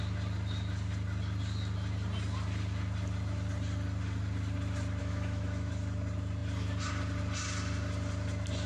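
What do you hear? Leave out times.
Steady low drone of a running engine, even and unchanging.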